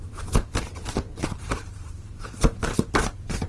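A deck of oracle cards being shuffled by hand: an irregular run of soft card slaps and rustles, thinning out briefly around the middle.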